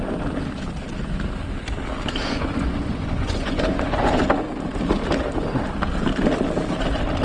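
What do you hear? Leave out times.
Mountain bike riding fast downhill on a dirt and leaf-covered trail: steady tyre roll with frequent clatters and knocks from the bike and loose stones, and wind on the microphone.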